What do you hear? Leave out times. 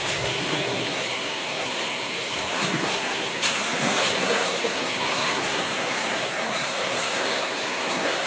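Muddy water rushing steadily through a narrow ditch, with a few brief louder moments.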